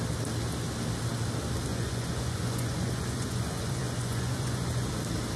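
Light, steady rain heard through a window, with faint scattered drop ticks over an even hiss and a low steady hum underneath.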